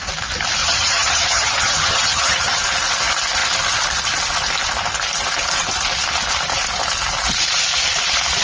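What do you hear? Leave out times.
Eggplant and ground pork patties sizzling in hot oil in a nonstick frying pan, a steady hiss scattered with light clicks and scrapes of the spatula and spoon against the pan.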